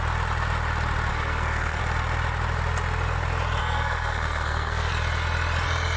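Fiat 480 tractor's three-cylinder diesel engine running steadily under load as it pulls a tillage implement through the soil.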